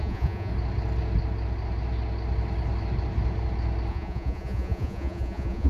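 Boat engine running steadily: an even low hum with faint steady higher tones.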